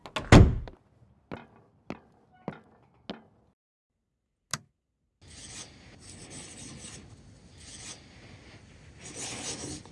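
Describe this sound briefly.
A graphite pencil drawing on paper: steady scratching strokes with short pauses between them.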